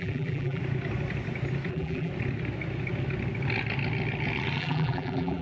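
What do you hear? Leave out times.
Engine and exhaust of a 1950s American convertible running with a steady low rumble, a racket, as the car drives past and away.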